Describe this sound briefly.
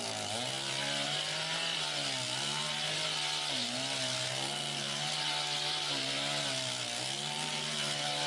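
Two-stroke petrol chainsaw running at high revs.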